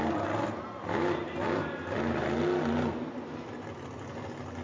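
Monster truck engine revving in two short blips about a second in, then rising and falling once more before settling to a lower, steady run.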